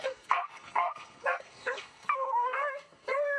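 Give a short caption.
Beagle hounds baying.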